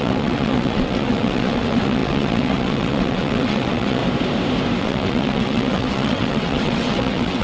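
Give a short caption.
Ex-Santa Fe EMD GP7 diesel locomotive running as the excursion train rolls along, a steady engine hum under rail and wheel noise with the clickety-clack of wheels over rail joints.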